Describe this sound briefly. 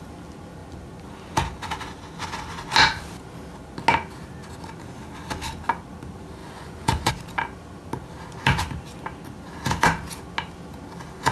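A kitchen knife slicing thin shavings off a crumbly Lush bubble bar on a wooden cutting board: soft scraping, crunching cuts with scattered sharp taps as the blade meets the board.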